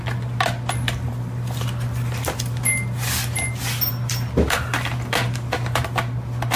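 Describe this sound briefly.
Irregular clicks and taps of a laptop hard drive caddy being set into its bay and pushed into place, with a small screwdriver knocking against the plastic case.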